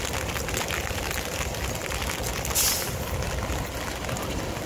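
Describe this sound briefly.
Diesel engine of a Hyundai New Power 9.5-ton truck running as the truck pulls slowly away, with a steady low rumble and its tyres hissing over wet, puddled concrete.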